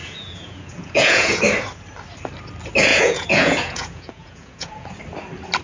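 A man coughing in three short bouts about two seconds apart while eating spicy curry and rice, with small sharp mouth clicks between the coughs.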